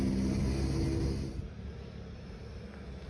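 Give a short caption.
A four-wheel drive's engine revving hard under load as it climbs a steep dirt track.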